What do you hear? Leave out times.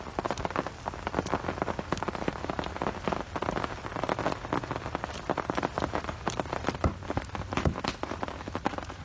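Rain pattering on the forest floor with a wood fire crackling and popping.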